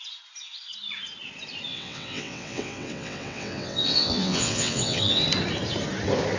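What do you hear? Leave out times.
Birds chirping and calling over steady outdoor background noise.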